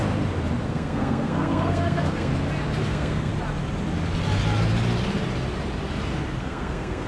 Soundscapes > Urban
Sampaloc, Manila Philippines
Known for its university belt, Sampaloc buzzes with youthful energy, student, jeepneys, and laughter over exams and snacks. Around every corner, cafes, dorms, and review hubs capture the sound of learning and dreams in progress. Specific sounds you can hear: student chatter, school sounds, vehicle sounds, food market, and more.
Street, Sampaloc, Urban, Manila, Jeepneys, Market, People, Field-Recording, Vehicles, Student-life